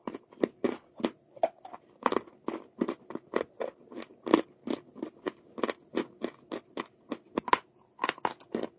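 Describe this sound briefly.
Close-up crunching and chewing of a brittle white chalk-clay lump coated in creamy paste.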